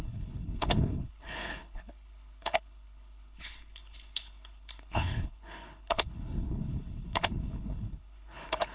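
Computer mouse clicking, each click a quick press-and-release pair, spaced a second or more apart and then three in quick succession near the end, with soft low rustling between.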